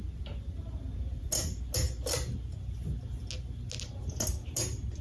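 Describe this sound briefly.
Pull chains of a Hunter Granville ceiling fan being tugged: the pull-chain switch clicking and the metal bead chains and fobs jangling, in several clusters of sharp clicks as the fan is stepped through its speeds. Under them runs the fan's steady low hum.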